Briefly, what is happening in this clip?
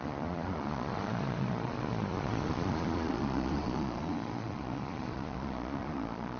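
City street traffic.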